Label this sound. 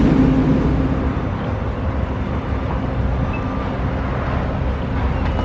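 traffic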